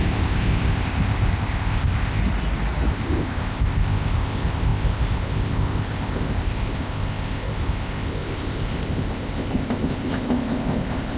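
Heavy rain falling steadily, a dense hiss with a deep, steady rumble underneath.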